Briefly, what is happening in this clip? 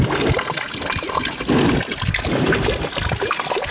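Gir cows slurping and lapping whey from a concrete trough: wet, irregular liquid sounds.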